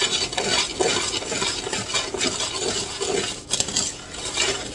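Hand-stirring pudding mix into chocolate cake batter in a mixing bowl, the utensil scraping round the bowl with many small clinks against its side.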